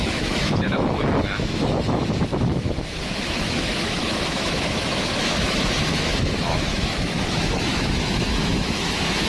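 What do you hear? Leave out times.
Ocean surf breaking and washing in, a continuous rush, with wind buffeting the microphone.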